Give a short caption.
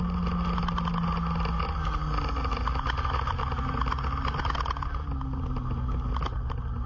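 Onboard sound of a racing vehicle's engine at race pace, its pitch rising and falling several times as it accelerates and backs off through the corners, over constant wind rumble on the camera.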